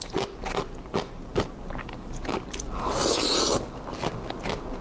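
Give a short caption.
Close-miked eating: chewing and wet mouth sounds of someone eating spicy braised pig brains, with several louder, longer bursts spread through.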